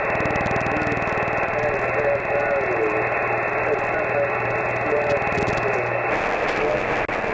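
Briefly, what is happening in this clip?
Single-sideband voice from a distant station received on the 20-meter band through an Elecraft K3S transceiver.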